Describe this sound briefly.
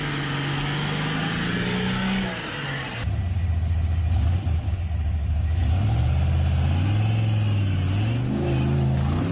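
Off-road 4WD engine revving up and down under load in the mud, its pitch rising and falling over and over. The sound changes abruptly a few times.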